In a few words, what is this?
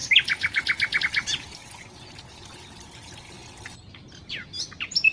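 bird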